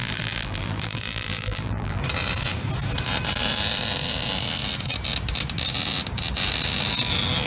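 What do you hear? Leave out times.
Maserati Quattroporte V8 idling through straight pipes with the mufflers deleted: a steady deep rumble with a rushing hiss from the chrome tips.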